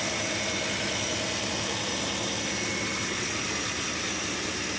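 Ford 5.0-litre V8 idling steadily, heard from underneath the truck, its exhaust complete with a newly fitted catalytic converter.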